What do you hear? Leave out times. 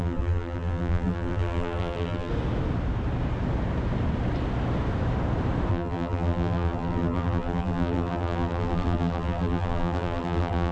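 A moving car's road and engine noise.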